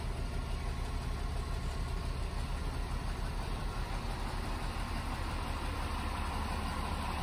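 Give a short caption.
Heavy diesel engine of a Caterpillar 938G wheel loader carrying a two-stage snow blower, running steadily with a deep rumble.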